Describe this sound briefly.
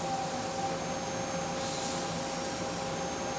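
Ohtori FTV-500HV machining center turning a large disc on its high-speed rotating table under flood coolant: a steady machine whir with two held tones over an even hiss of coolant spray.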